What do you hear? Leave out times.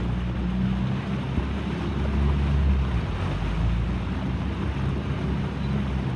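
A small boat's motor running steadily as the boat moves through floodwater, its low note rising and falling slightly a few times, with water rushing past the hull and wind buffeting the microphone.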